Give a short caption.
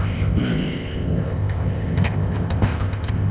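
Ghost train car running along its track in the dark.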